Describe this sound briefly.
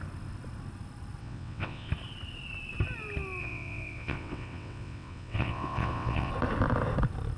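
Fireworks shells bursting over water: a series of sharp bangs.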